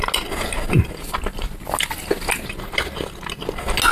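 A man chewing a mouthful of boiled pelmeni with mayonnaise close to the microphone: irregular small mouth clicks and smacks.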